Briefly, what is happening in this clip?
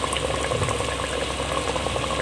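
Chicken, onion and tomato frying in hot mustard oil in a handi, a steady bubbling sizzle as wet spice paste soaked in water goes into the pot.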